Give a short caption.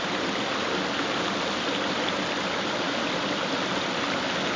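Small rocky stream babbling over stones and splashing down a little cascade, a steady, even rush of water.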